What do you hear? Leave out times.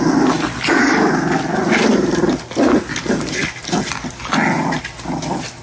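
Three-week-old puppies making small dog noises as they wrestle and mouth each other.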